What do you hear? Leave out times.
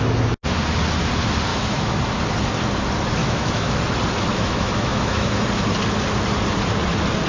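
John Deere 70 Series STS combine running steadily under harvest load, its engine and threshing machinery giving a continuous low hum.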